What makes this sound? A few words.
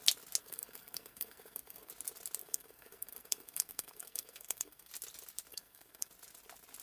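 raindrops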